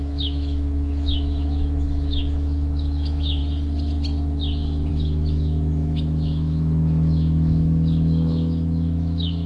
merscheid, barn yard
On a barn yard near a bigger cow shed. The sound of a generator, the moving animals in the shed, swallows flying around and a plane passing the sky.
Merscheid, Scheune
An einer Scheune in der Nähe einer größeren Kuhherde. Das Geräusch von einem Generator, die sich bewegenden Tiere in der Herde, Schwalben fliegen umher und ein Flugzeug überquert den Himmel.
Merscheid, basse-cour
Dans une basse-cour, à proximité d’une étable à vaches. Le bruit d’un générateur, les animaux qui bougent dans l’étable, des hirondelles qui volent un peu partout et un avion qui traverse le ciel.
Project - Klangraum Our - topographic field recordings, sound objects and social ambiences
Merscheid (Puetscheid), Luxembourg